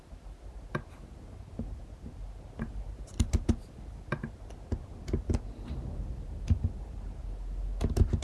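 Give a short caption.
Computer keyboard typing: scattered single keystrokes.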